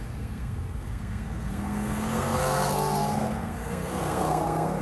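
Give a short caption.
Ford Focus RS's 2.3-litre turbocharged four-cylinder engine and road noise heard from inside the cabin at low speed.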